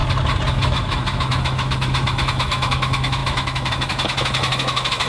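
Full-size diesel locomotive idling with a steady low hum, mixed with the rapid, even exhaust beats of a miniature ride-on steam locomotive drawing near.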